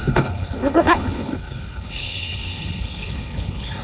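A goat bleating once, faintly, a short wavering call about a second in.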